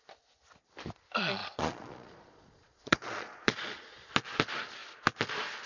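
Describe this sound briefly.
Basketballs bouncing and thudding on a bare concrete floor, many sharp echoing impacts in a large metal-walled barn.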